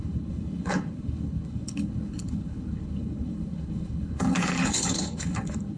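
Small hard Beyblade parts clicking and clinking together in the hands. There is one sharp click about half a second in, a few faint ticks, then a loud rattling clatter of metal and plastic pieces about four seconds in.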